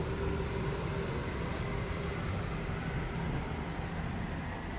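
Street traffic: a motor vehicle's engine running steadily close by, a continuous low hum over road noise.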